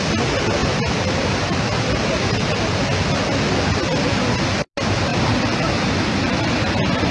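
Muddy floodwater rushing over a rocky waterfall, a loud, steady, continuous rush. The sound drops out for an instant about four and a half seconds in.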